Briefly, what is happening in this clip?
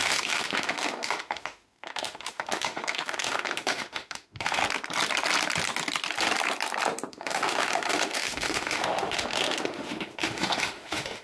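Clear plastic blister packaging crinkling and crackling as it is handled and pulled off its card backing, after a few isolated clicks.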